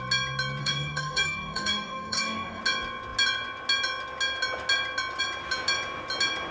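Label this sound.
crossing bell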